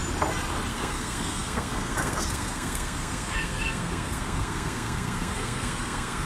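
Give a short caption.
Dense city traffic in a jam: cars, taxis and buses running together at low speed, with a few short horn toots and occasional clatters.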